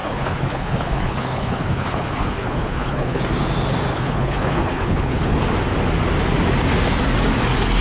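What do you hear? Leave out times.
Motorcycle riding on a dirt track, wind buffeting a helmet-mounted microphone over the low engine note.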